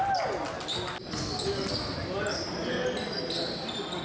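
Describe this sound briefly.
Live basketball game sound in a gym: a basketball bouncing on the hardwood floor under a steady mix of voices from players and spectators, echoing in the large hall.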